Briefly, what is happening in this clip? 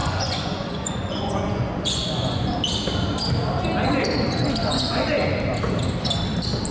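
Basketball game in a large echoing gym: the ball bounces on the hardwood floor amid players' voices and shouts.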